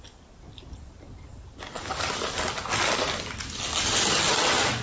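Close-up chewing of a mouthful of burger. It is faint at first and grows louder from about two seconds in, loudest near the end.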